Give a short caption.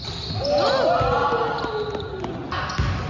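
Basketball being dribbled on a hardwood gym floor.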